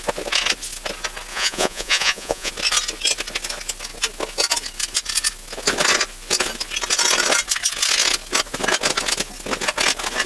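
Metal parts of a motorcycle tire changer clinking and knocking irregularly as they are handled and packed, with the fabric carry bag rustling at times.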